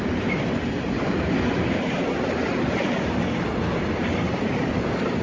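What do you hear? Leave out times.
Freight train of gas tank wagons rolling past at speed: a steady noise of wheels running on the rails.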